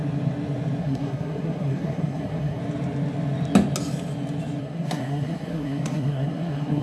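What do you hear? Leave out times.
A metal spoon scrapes and clinks against a stainless steel stockpot as boiled chicken pieces are lifted out of the broth, with a few sharp knocks.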